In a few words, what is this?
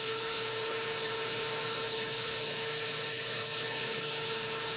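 gear train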